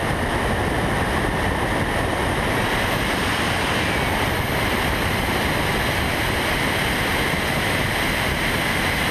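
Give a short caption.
Radio-controlled model plane in flight, heard from a camera mounted on board.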